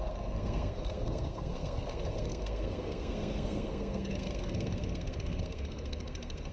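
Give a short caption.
Steady low rumble of a bicycle rolling over stone paving, heard through a camera mounted on the bike, with a constant patter of small rattles. City street noise runs underneath.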